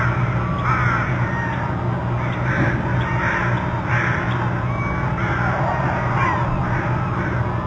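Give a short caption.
Wild birds calling repeatedly in short, clustered calls over a steady low hum.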